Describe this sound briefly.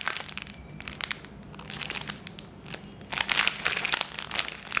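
Plastic biscuit wrapper crinkling in irregular bursts as hands squeeze and open it. The foil-lined inner pack rustles as the stack of biscuits is pulled out.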